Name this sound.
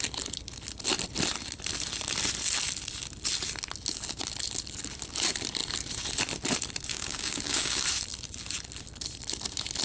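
card pack wrapper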